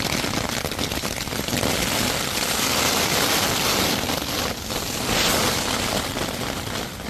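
Storm wind buffeting the microphone, swelling in gusts about three and five seconds in, over a constant crackling patter of hail and sleet.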